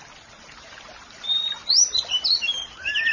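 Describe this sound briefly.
Cucak ijo (green leafbird) singing.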